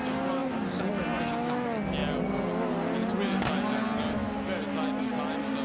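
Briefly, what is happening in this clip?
Super 1600 rallycross cars racing hard, their 1.6-litre engines revving up and down through the corners, with many short sharp clicks over the engine sound.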